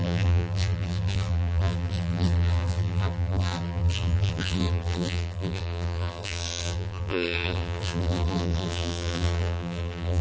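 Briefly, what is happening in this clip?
Close-up eating sounds: wet chewing and mouth smacks, with fingers squishing and mixing rice and curry against metal plates, giving many small scattered clicks.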